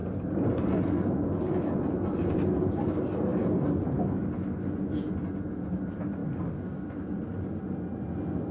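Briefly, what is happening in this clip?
Train running along the track, heard from inside the driver's cab: a steady rumble of wheels on rail with scattered clicks as it rolls over rail joints and points.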